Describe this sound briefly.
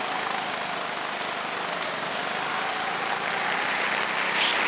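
Go-kart motor heard from the driver's seat, its pitch rising and falling again and again as the kart speeds up and slows through the corners of the track.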